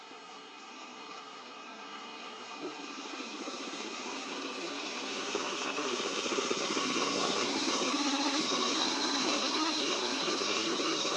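PKP Intercity EP07 electric locomotive hauling a passenger train along a platform. Its running noise grows louder as it approaches and draws level about five and a half seconds in, then the carriages roll past steadily and loudly.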